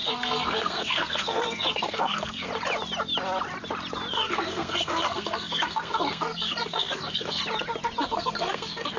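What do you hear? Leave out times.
A flock of half-grown chickens peeping and clucking continuously as they feed, many short high calls overlapping one another.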